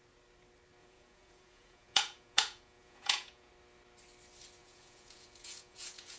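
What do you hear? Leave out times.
Small lathe running with a steady whine while a twist drill in the tailstock bores a 1/4 inch hole into a wooden ball held in the three-jaw chuck.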